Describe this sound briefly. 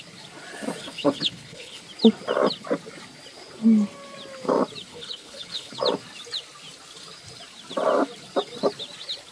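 A hen clucking among newly hatched chicks, which peep constantly: many quick high cheeps that fall in pitch, over short low clucks.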